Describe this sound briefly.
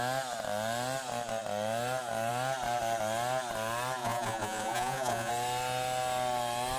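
Stihl 070 two-stroke chainsaw ripping a log lengthwise into boards.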